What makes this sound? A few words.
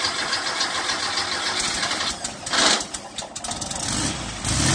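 car engine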